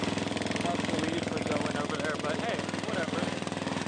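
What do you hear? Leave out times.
Riding lawn mower engine running hard and steadily, with a rapid firing beat, as the mower is ridden up a hill.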